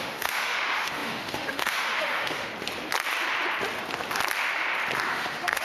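Audience cheering and yelling in swells, with scattered sharp claps.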